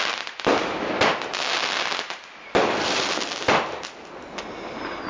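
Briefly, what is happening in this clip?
Klasek Top Edition firework cake firing a long barrage. Many sharp bangs, often in quick pairs or runs, come as shots launch and burst, over a continuous hiss.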